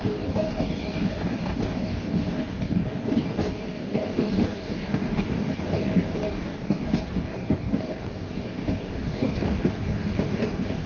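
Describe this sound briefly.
Nilgiri Mountain Railway metre-gauge passenger coaches running along the track, heard close from an open window: a steady rumble with constant clattering and rattling of the wheels and coach, over a steady hum.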